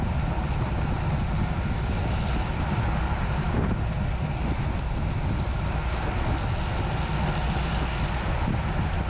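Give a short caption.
Steady wind noise buffeting the microphone of a camera carried on a road bicycle riding at race speed.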